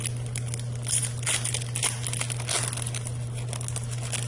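Foil trading-card pack wrapper being crinkled and torn open by hand, a run of irregular crackles bunched between about a half and two and a half seconds in, lighter ones after, over a steady low hum.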